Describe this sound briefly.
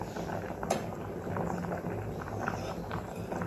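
Rice boiling in water in a stainless steel pot, a faint bubbling over a steady low hum, with a few light clicks.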